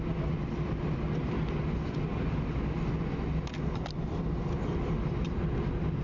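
Steady cabin noise of an Airbus A320 taxiing: a low engine drone with a steady hum over it, and a couple of faint clicks about halfway through.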